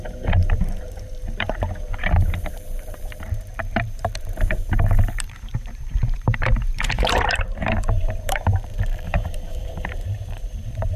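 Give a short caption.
Underwater sound beside a boat hull: a low rumble of moving water with many scattered sharp clicks, which include a porpoise's echolocation clicks as it hunts fish.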